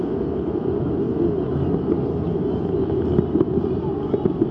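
A large crowd of people all talking at once: a steady din of overlapping voices, with no single speaker standing out and a few short clicks now and then.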